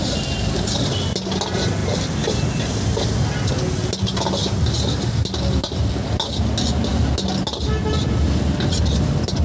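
Steel ladle scraping and knocking against a wok as shredded cabbage with ginger, garlic and green chilli is stir-fried, with a steady sizzle underneath and irregular clinks from the ladle throughout.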